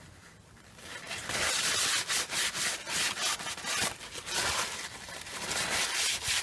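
Paper towel rubbing and rustling along a metal lathe spindle as it is wiped clean, in irregular strokes that start about a second in.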